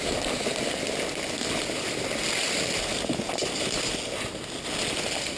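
Footsteps and a fox carcass brushing through dry leaf litter and undergrowth: steady rustling and crunching, swelling about two and a half seconds in, with a few sharp snaps of twigs, the loudest a little under three and a half seconds in.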